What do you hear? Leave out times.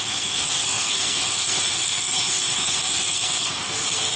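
Compressed-air paint spray gun hissing steadily while laying a light mist coat of candy-violet paint onto a motorcycle alloy wheel.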